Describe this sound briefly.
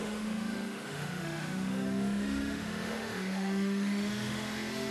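Chevrolet Camaro SS's LS3 V8, breathing through BBK shorty tuned-length headers, running hard under load on a chassis dyno with the revs building.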